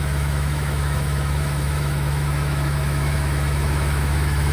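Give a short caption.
Komatsu D20P bulldozer's diesel engine running steadily, a deep even drone that swells and eases slightly.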